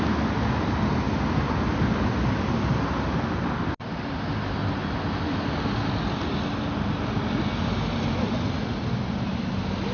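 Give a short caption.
Street traffic: city buses and cars passing, a steady mix of diesel engines and tyres.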